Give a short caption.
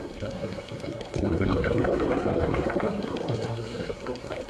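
Muffled underwater noise picked up by a diving camera: a dense, low crackling wash of water sound.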